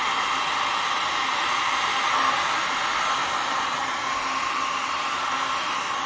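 Handheld heat gun running steadily over wet epoxy resin, a constant rush of blown air with a faint low motor hum.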